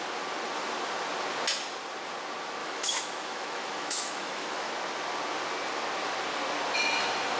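Three short, sharp hisses of air about a second apart, over a steady hiss: pneumatic air cylinders and valves actuating a CNC lathe's collet foot pedal, pressing and releasing it so the collet opens.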